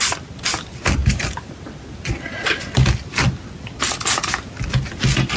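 Small pump spray bottle of homemade food-colouring ink spritzed in quick short bursts through a plastic stencil, about a dozen spritzes in uneven clusters.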